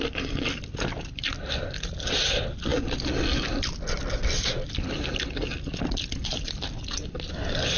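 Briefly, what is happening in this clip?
Close-miked eating sounds: a person biting and chewing food in a continuous stream of small crunches and clicks.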